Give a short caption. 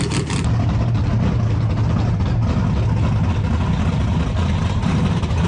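Drag race cars' engines, a twin-turbo Mustang and a '55 Chevy, running loud on the starting line. The sound changes abruptly several times as the shots are cut together.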